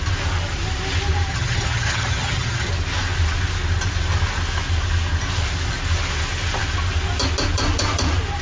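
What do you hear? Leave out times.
Chicken feet being stirred in a pot of simmering liquid, over a steady low hum.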